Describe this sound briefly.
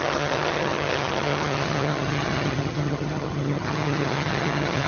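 Sea surf.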